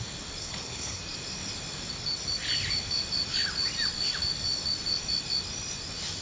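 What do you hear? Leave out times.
Steady high-pitched insect chorus.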